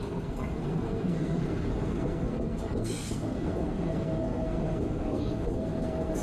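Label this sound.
train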